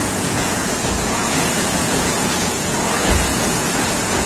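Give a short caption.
Steady whooshing din of gym exercise machines, mostly the flywheels of several air-resistance rowing machines, with faint voices under it.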